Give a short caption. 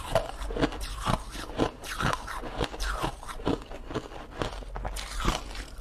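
A person chewing mouthfuls of shaved ice.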